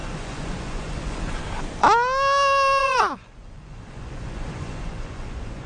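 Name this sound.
wind noise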